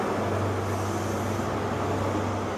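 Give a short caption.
Departing InterCity 125 (HST) passing close, its rear Class 43 power car's diesel engine giving a steady low drone over wheel and rail noise from the coaches.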